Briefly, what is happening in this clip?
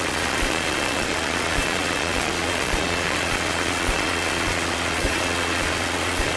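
Cessna 150's four-cylinder Continental O-200 engine and propeller running steadily in flight: an even drone under a loud rush of air.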